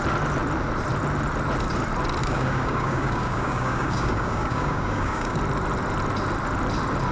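Steady, loud engine and tyre noise inside a car cruising at highway speed, picked up by a dashcam microphone.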